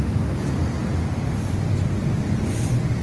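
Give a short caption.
Steady low rumble of outdoor background noise.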